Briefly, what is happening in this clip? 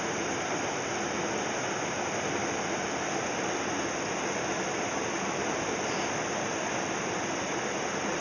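Waterfall in heavy flow pouring into a plunge pool.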